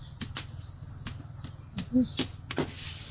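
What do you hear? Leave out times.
Mahjong tiles clacking on a felt-topped table as players draw and discard, sharp irregular clicks throughout, over a steady low hum.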